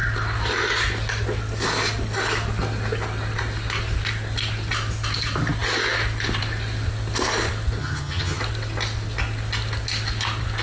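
Close-up eating sounds of a person biting into and chewing red-braised pork belly wrapped in a lettuce leaf, with irregular wet bites and chews, several of them louder. A steady low hum runs underneath.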